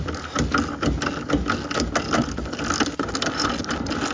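Hand ratchet clicking rapidly and unevenly as it spins out the already broken-loose lower bolt of a rear shock absorber.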